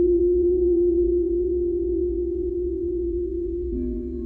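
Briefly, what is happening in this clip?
Quartz crystal singing bowls ringing in long, steady low tones that swell and pulse slowly.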